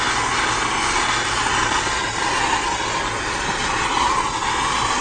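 Handheld gas torch burning with a steady hiss as its flame singes the wood fuzz off a carved wooden pumpkin.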